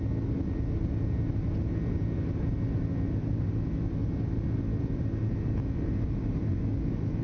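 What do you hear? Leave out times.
Steady drone of an airliner's jet engines during the climb after takeoff, heard inside the cabin from a window seat over the engine: an even rushing noise with a low hum of several steady tones.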